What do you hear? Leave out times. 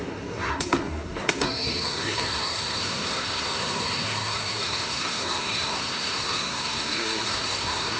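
Flatbed cutting plotter for corrugated board running.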